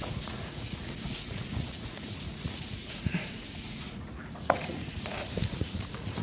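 Felt chalkboard eraser rubbing across a blackboard, with one sharp knock about four and a half seconds in.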